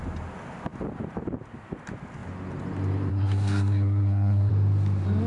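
Car engine running, its low hum growing louder about halfway through and then holding steady.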